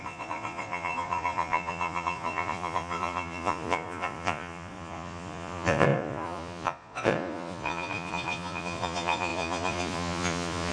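Metal spatulas tapped rhythmically against a steel teppanyaki griddle: quick ringing clinks, several a second, in two runs with a short break in the middle.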